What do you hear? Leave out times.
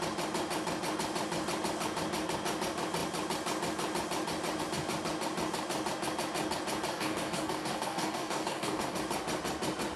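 CNY E960 computerized embroidery machine stitching a design.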